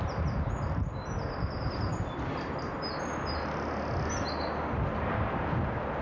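A small bird chirping a quick run of short, high notes for about five seconds, over a constant low rumble of outdoor background noise.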